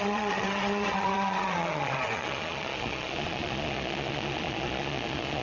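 Power saw running high on the roof, its pitch falling about one and a half seconds in as it slows to a lower, steady run. It is the firefighters' saw for cutting a vent hole in the roof.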